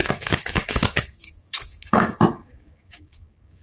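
Handling noise: a quick run of light clicks and rustles, then two louder knocks a little after two seconds, followed by a few faint ticks.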